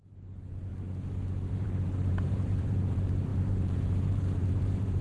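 A boat's engine running steadily, a low hum under a rush of wind and water noise. The sound drops out briefly just after the start and comes back.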